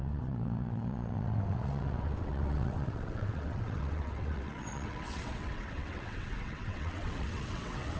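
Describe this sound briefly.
Street traffic: car and truck engines and tyres rumbling as vehicles pass, swelling and fading.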